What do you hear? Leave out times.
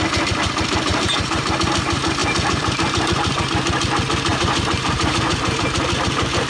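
Single-cylinder diesel engine of a công nông farm truck running steadily with a fast, even chugging.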